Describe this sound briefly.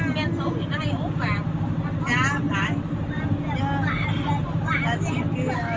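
Steady low engine and road drone heard from inside a moving vehicle's cabin, with people's voices talking over it.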